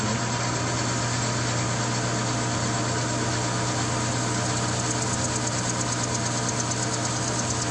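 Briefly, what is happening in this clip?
Metal lathe running steadily with a constant hum from its motor and gearing, turning a steel transmission output shaft during a spring pass, a light finishing cut that repeats the last pass.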